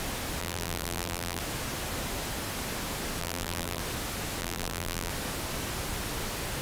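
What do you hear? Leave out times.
Pink noise test signal: a steady, even hiss spread across the whole range, unchanging throughout.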